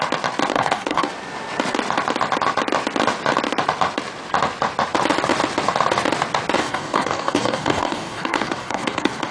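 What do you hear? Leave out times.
Aerial fireworks going off in quick succession: dense, rapid pops and crackles in clusters.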